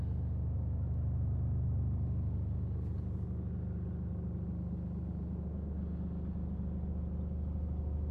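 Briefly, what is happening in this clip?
Mercedes Actros 1840's 400 bhp Euro 6 diesel engine idling steadily, heard from inside the cab.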